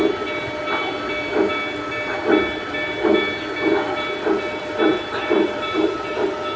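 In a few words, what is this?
model train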